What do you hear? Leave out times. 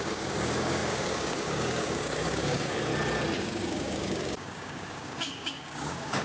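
Off-road 4x4 engines working hard in low gear through forest brush.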